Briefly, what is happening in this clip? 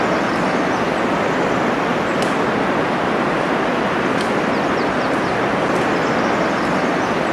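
Steady rush of a fast-flowing mountain river, even and unbroken.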